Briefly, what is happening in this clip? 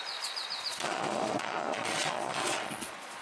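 Sledgehammer blows on a dishwasher tub.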